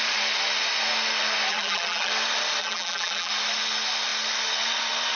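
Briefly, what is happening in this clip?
Light super class pulling tractor's engine running flat out under load through a pull, a loud, steady high-pitched whine.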